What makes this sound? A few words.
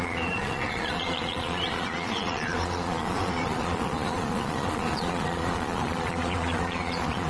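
birds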